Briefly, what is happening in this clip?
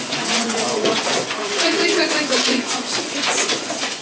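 Low murmured voices and the rustle of quiz papers being passed forward.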